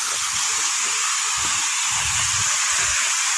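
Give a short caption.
A steady hiss with scattered soft, irregular thumps of footsteps on a concrete path.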